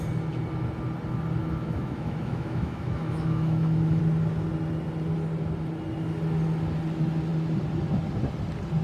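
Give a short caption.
Sydney Trains Waratah B-set double-deck electric train pulling slowly into the platform.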